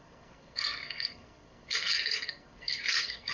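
A stirred Negroni strained from a mixing glass over fresh ice in a rocks glass: liquid splashing onto the ice and ice clinking, in four short bursts.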